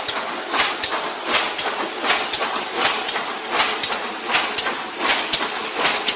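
QH-9905 paper boat tray forming and gluing machine running at its set speed of 80: a steady rhythmic clatter, a sharp stroke about every half second as each tray is formed.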